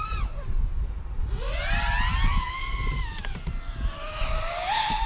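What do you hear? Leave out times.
FPV quadcopter's brushless motors whining, the pitch rising and falling in several swells as the throttle changes, over a low wind rumble on the microphone.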